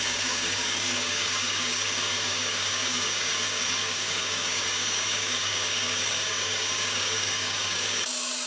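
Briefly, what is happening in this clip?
Cormak ZX 7045 geared-head mill-drill running, its spindle cutting holes in an aluminium plate, with a steady gear whine and hum.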